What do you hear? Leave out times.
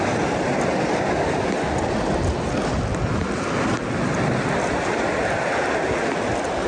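Sea surf washing onto the beach, a steady rushing noise that swells and eases slightly.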